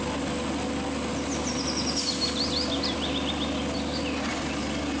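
Front-loading garbage truck's engine running steadily while its hydraulic forks lift a dumpster overhead.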